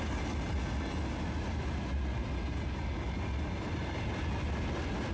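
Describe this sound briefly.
Freight train rolling past, its wheels rumbling steadily with a clickety-clack over the rail joints and a faint steady ringing from the wheels.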